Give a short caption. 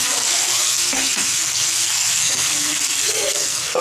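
Sliced onions sizzling in hot oil in an aluminium kadhai.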